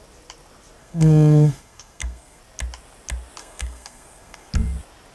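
Sharp clicks of keys or buttons being pressed, one every half second or so. A short hummed voice sound comes about a second in.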